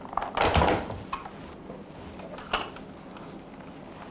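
Control board cover on a dishwasher console being handled and lifted off: a quick cluster of clicks and knocks about half a second in, then a few lighter single clicks.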